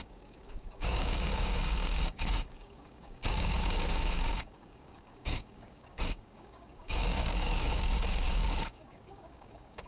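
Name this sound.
tufting gun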